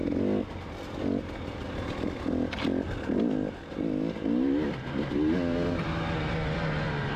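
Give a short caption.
Dirt bike engine running steadily at low speed.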